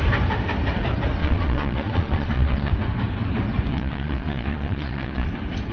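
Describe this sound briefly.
A train running past and drawing away, its noise slowly fading.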